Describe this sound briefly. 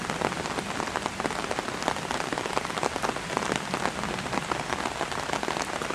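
Heavy rain falling steadily onto a flooded street, drops splashing into the standing water and onto wet paving.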